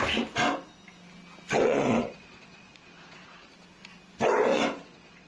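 Bull terrier barking in play, about five short, loud barks in irregular bursts.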